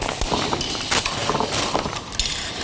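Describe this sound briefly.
Metal rope-access hardware clinking and clicking on a climbing harness as carabiners and devices are unclipped and stowed. A few separate sharp clicks.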